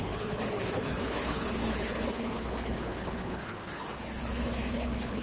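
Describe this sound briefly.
Front-loader garbage truck's diesel engine held at raised revs to drive the hydraulics as the arms lift a trash container up over the cab.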